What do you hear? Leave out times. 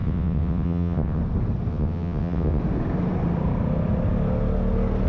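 Vespa S125 scooter on the move: its single-cylinder four-stroke engine running under a steady low rush of wind and road noise on an action-camera microphone.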